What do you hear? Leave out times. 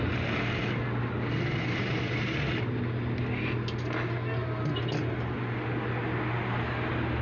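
Juki industrial sewing machine stitching in a few short runs.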